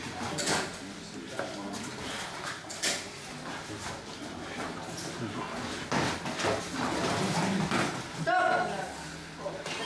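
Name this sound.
punches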